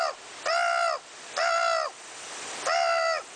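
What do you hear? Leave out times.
A man's voice imitating a crow cawing.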